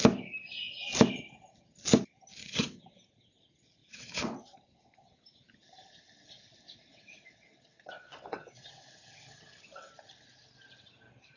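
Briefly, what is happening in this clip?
A wide-bladed cleaver chopping celery stalks on a wooden cutting board.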